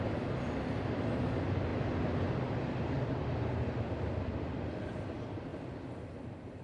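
Freight train cars rolling past on the track: a steady noise of wheels on rail from an intermodal train's container well cars and autoracks, fading out near the end.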